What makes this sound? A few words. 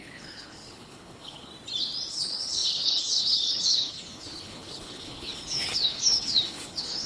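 bird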